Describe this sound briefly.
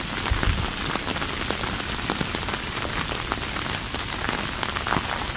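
Steady rain falling on a lake's surface: a soft, even hiss dotted with many small drop ticks.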